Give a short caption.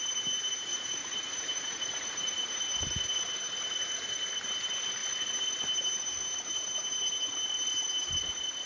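A steady high-pitched whine, unchanging throughout, over a soft hiss like running water, with a few dull low thumps from handling near the basin.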